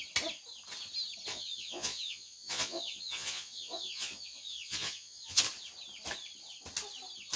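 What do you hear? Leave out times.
Chickens clucking, with many short, high, falling peeps and frequent clicks and rustling.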